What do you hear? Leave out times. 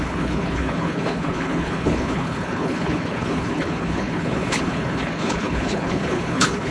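Steady low rumble and hum with a few faint short clicks, the background of a kitchen while a pot of stew simmers on a gas burner.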